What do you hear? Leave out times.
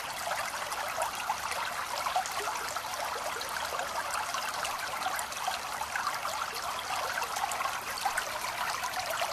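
Small stream trickling and babbling steadily.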